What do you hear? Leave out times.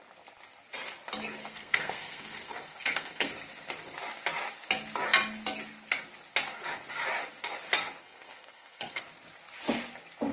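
Steel spatula scraping and clinking against a steel kadai as chopped onion and beaten egg fry and sizzle, in many quick, irregular strokes.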